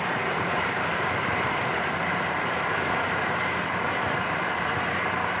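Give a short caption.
Truck-mounted borewell drilling rig running steadily as it drills, with rock dust and cuttings blowing out of the borehole.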